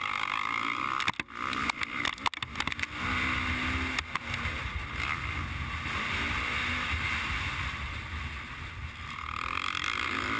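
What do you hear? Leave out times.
Motocross bike engine revving up and down as it is ridden hard around a dirt track, pitch rising and falling with each throttle change, heard from a camera mounted on the bike with wind rush over the microphone.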